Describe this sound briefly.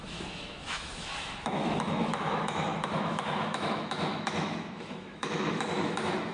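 Hammer blows on the timber yoke of a wooden column formwork box.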